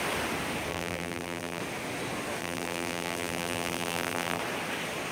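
Ocean surf breaking and washing around in the shallows: a steady rush of water that swells a little about four seconds in.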